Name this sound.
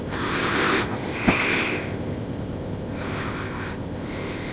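breathing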